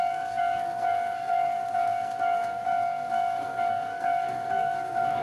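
Japanese level-crossing alarm bell ringing at about two strikes a second, each strike a bright ringing tone. A low rumble starts to build near the end.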